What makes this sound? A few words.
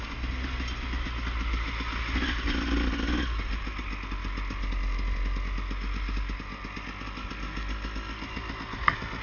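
dirt bike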